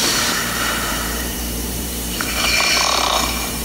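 Recorded snoring of a man sleeping on his side, played faintly through a phone's speaker, with a louder snoring breath about three seconds in; it is a side snore.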